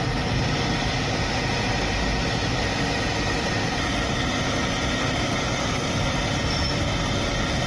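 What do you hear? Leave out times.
Wood lathe spinning a wooden shovel handle while it is hand-polished, giving a steady whirring hiss with a steady motor hum.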